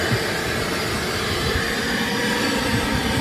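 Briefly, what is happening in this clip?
Shop vac running steadily, its hose and nozzle sucking along a car's floor carpet, with scattered sharp clicks.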